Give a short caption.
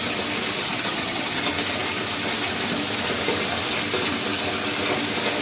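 Steady rush of running water in a bathtub where two rats are swimming.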